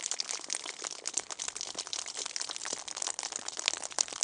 Kuktiškės, Lithuania, water dripping
sunny day, snow is melting on the roof, water dripping on the ground